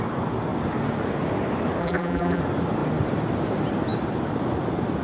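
Steady outdoor rushing noise with no siren tone, and a few faint high bird chirps in the middle.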